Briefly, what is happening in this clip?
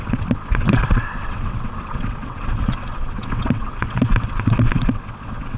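Fuji Beartooth 27.5+ plus-tyred mountain bike descending a rocky dirt trail: a continuous rumble of tyres on dirt, broken by irregular sharp knocks and rattles as the bike hits rocks and bumps.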